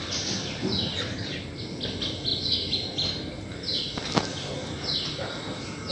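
Felt-tip marker squeaking on a whiteboard during writing strokes: short, high squeaks falling in pitch, about one a second, with a quick run of them near the middle. There is a single sharp tap a little after three and a half seconds in.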